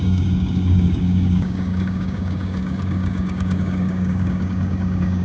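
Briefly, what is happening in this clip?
Single-cylinder diesel engine of a Kubota ZT155 Plus two-wheel walking tractor, running steadily while it pulls a trailer loaded with rice sacks.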